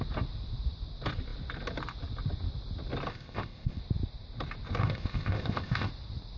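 Several sharp clunks from a VW Bora 1.9 TDI (ALH engine) as the key is turned, the loudest about three and a half and five and a half seconds in, with no cranking rhythm: the starter only clunks and does not turn the engine over. The owner puts this down to the ignition switch, the flywheel ring gear or the replacement starter motor.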